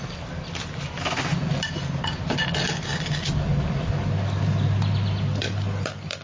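Popcorn popping inside a covered saucepan, irregular sharp pops, mixed with the clink of the metal pot and its glass lid being handled.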